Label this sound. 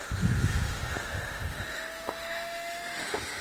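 RC jet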